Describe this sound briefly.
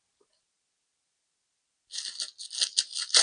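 Thin plastic wrapping crinkling and rustling as a small guitar pedal is pulled from its cardboard box and unwrapped by hand.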